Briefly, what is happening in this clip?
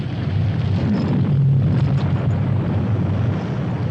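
Torrential rain with muddy water rushing down a rock face: a loud, steady rushing noise over a heavy low rumble, cutting in suddenly.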